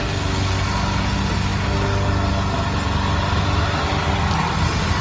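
Steady low mechanical hum of a motor or engine running without change.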